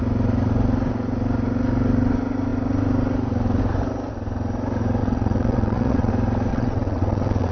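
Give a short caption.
Suzuki DR650's single-cylinder four-stroke engine running at steady revs, with brief dips in throttle a few times.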